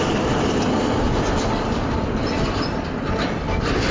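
Small die-cast toy dump truck pushed by hand, its wheels rolling along a tabletop road with a continuous rumble, and a light knock near the end.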